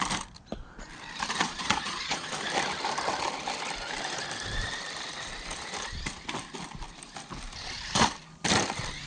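Small 1:18-scale RC truck with a little brushed motor being run hard, its wheels and plastic chassis rattling over the ground with a faint whine that rises and falls. Clattering knocks throughout, with two loud hard impacts about eight seconds in as the truck is crashed about in a durability test.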